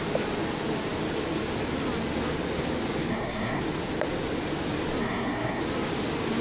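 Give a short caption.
Honey bee colony clustered on a branch, buzzing in a steady low hum over a steady thin high-pitched whine.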